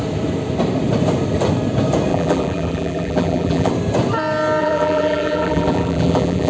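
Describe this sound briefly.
Passenger train coaches rolling past, their wheels clacking over rail joints in a steady run of clicks.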